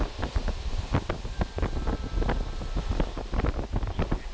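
Moving passenger train heard from inside the carriage: a steady low rumble with dense, irregular rattling and knocking.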